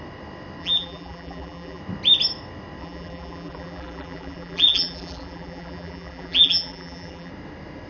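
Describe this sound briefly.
Pet green canary calling.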